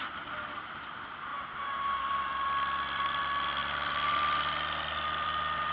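Vintage farm tractor's engine running as the tractor drives along the road, heard from on board. A steady high whine rides over the engine note, which eases slightly about a second in and then picks up again.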